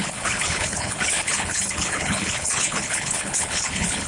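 Tractor-mounted trencher digging a trench through soil, with the tractor engine running under an irregular crackling and scraping of the cutting teeth in the earth.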